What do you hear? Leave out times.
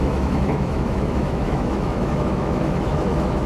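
Tram running along its track.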